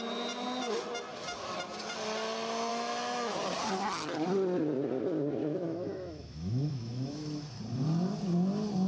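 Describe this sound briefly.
Rally cars driven flat out on a stage, one after another: engines revving up and dropping back again and again through gear changes and lifts.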